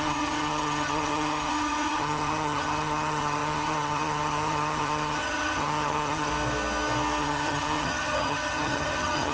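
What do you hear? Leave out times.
Small CNC router's spindle motor running with a steady high whine as a fine V-bit isolation-mills a double-sided copper-clad PCB. Under it a lower hum from the axis drives keeps stopping, starting and changing pitch as the table moves.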